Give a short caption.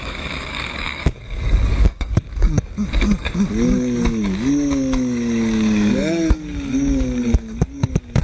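Fireworks shells launched and bursting at close range in a dense barrage.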